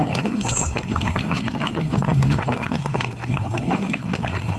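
Sauce boiling in a pan of ribs: a dense, steady run of small bubbling pops as the sauce reduces.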